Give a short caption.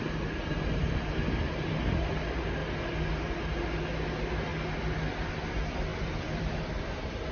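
NS intercity train of ICR coaches rolling along the platform track: steady wheel-on-rail rumble with a low hum underneath.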